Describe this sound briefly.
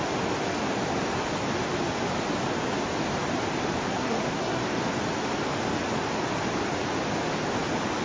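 Steady, even rush of the fast, silty Ganga river in torrent, pouring over and around large boulders.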